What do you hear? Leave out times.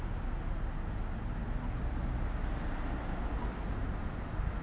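Road traffic on a busy city street.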